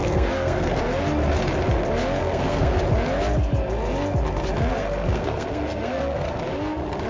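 Two BMW M340i B58 turbocharged straight-six engines with valvetronic performance exhausts being revved in repeated blips, the exhaust note rising and falling about every three-quarters of a second, with sharp pops and crackles between revs.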